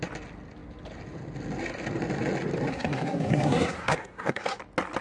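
Skateboard wheels rolling over rough asphalt, growing louder as the board comes close, then a few sharp clacks of the board against the concrete curb and ground about four seconds in.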